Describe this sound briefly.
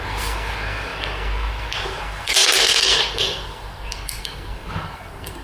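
Small plastic and metal parts of a Shimano ST-EF41 bicycle shifter being handled and fitted together, with scattered faint clicks.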